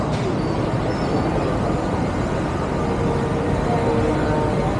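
Steady rumble of city street traffic, dense with motorbike engines, with a faint held engine or horn tone partway through.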